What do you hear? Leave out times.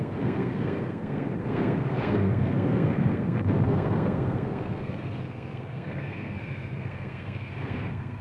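Battle sound on an old film soundtrack: a dense rushing roar.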